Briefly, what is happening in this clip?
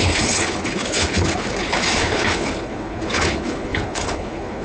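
Small parts being handled on a workbench: scattered light clicks and clinks.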